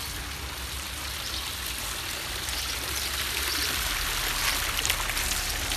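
Garden fountain splashing into its tiled basin, a steady rush of water that grows louder about halfway through.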